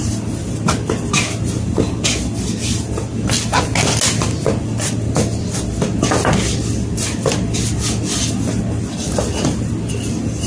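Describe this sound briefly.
Hands kneading and patting a piece of yeast dough on a floured board: scattered soft taps and pats at irregular intervals.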